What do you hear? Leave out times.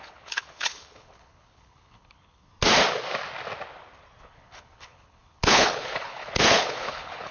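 Single semi-automatic rifle shots from a Romanian WASR-10/63 AK in 7.62x39mm, later joined by an AR-15 in 5.56 NATO, each sharp crack trailing off in an echo.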